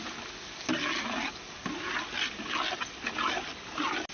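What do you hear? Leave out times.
Masala gravy sizzling in a large aluminium pot while a metal ladle stirs the added spice paste through it, with repeated short scrapes and knocks of the ladle against the pot.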